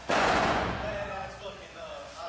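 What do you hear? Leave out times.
Belt-fed M240 machine gun firing in several bursts indoors.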